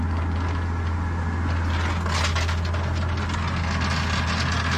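Yamaha outboard motor running steadily with a low drone while the boat tows a shrimp trawl net, with rushing wind and water noise over it.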